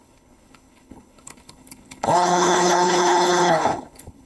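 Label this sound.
vacuum pump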